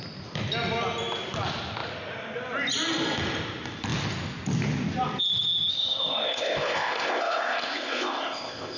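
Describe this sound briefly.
Basketball game sounds echoing in a gym: the ball bouncing on the hardwood court, sneakers squeaking, and players' indistinct shouts and calls.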